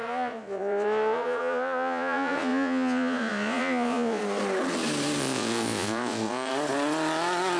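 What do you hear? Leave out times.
Peugeot 309 GTi 16v rally car's 16-valve four-cylinder engine driven hard. The revs climb and fall again and again as the driver changes gear and lifts off for corners. It is loud and close throughout.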